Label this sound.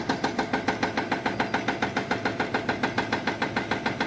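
hydraulic breaker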